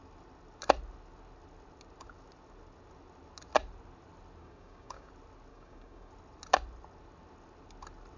Sound effects > Objects / House appliances
FOLYProp-Blue Snowball Microphone, CU Box, Wooden, Boatswain Pipes, Open, Close Nicholas Judy TDC
A wooden boatswain pipe box opening and closing.
Blue-brand, Blue-Snowball, boatswain-pipe, box, close, open, wooden